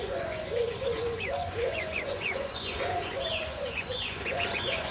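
Ducklings peeping: a steady run of short, faint calls, two or three a second, with higher chirps mixed in.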